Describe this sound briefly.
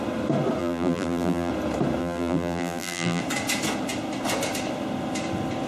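Steady electrical hum from running equipment, with a few scattered short clicks and knocks as hardware is handled.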